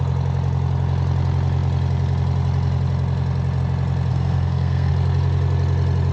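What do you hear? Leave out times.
Detroit Diesel 4-71 two-stroke four-cylinder diesel running on its first start in about 15 years. It idles steadily.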